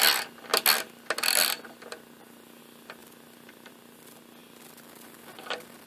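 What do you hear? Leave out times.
Socket ratchet clicking in short runs while bolts holding the carburetor and fuel tank are loosened on a Briggs & Stratton lawn mower engine, with the clink and knock of the tool against the metal between runs.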